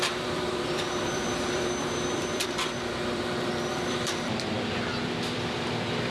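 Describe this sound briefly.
Packaging-line machinery running with a steady hum of several low held tones, with scattered sharp clicks and knocks of jars on a slat-top conveyor.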